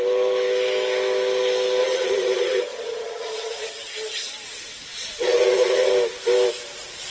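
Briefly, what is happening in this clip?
Steam locomotive chime whistles blowing: a short blast.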